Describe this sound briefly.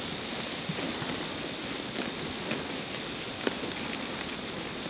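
Steady high-pitched chorus of field insects such as crickets, unbroken throughout, with a few faint clicks.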